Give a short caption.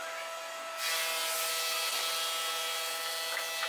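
Rasping strokes of wood being rubbed by hand along a wooden frame rail, in quick clusters over a steady workshop hum.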